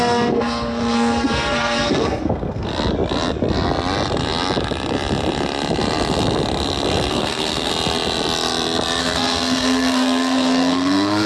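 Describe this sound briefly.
Radio-controlled model biplane's engine and propeller, the throttle worked up and down through aerobatic manoeuvres so the pitch keeps rising and falling.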